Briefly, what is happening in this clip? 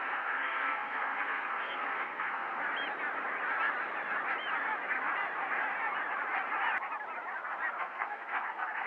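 A large flock of geese honking together, many calls overlapping into one continuous chorus.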